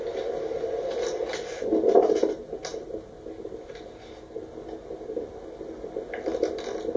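Hampton Bay Landmark Plus 52-inch ceiling fan running with a steady whir, swelling to a louder rush about one and a half to two seconds in, with a few scrapes and clicks scattered through.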